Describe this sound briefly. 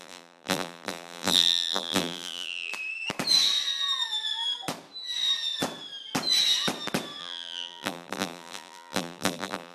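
Garden fireworks going off in quick succession: many sharp bangs and crackles.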